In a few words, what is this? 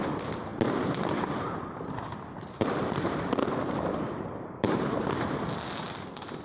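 fireworks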